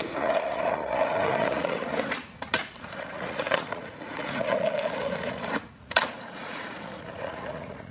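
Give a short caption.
Skateboard wheels rolling on asphalt, with sharp clacks of the board being popped and landing scattered through.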